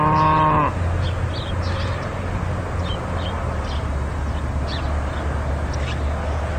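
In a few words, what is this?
cow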